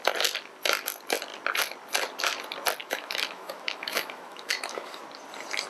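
Clear plastic resealable zip bag being pressed shut by hand: irregular crackling clicks of the plastic and its zip track, roughly three a second, stopping shortly before the end.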